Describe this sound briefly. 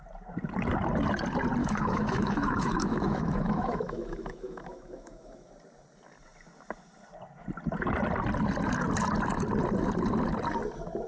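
Scuba diver breathing underwater through an open-circuit regulator.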